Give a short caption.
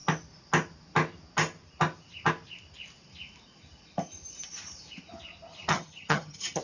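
A hammer striking a metal chisel or punch driven into a green bamboo pole.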